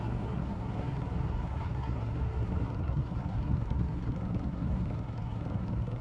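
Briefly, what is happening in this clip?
Kubota M7970 tractor's diesel engine running steadily at idle.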